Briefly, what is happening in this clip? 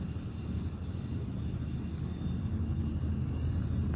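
A steady low rumble that slowly grows louder.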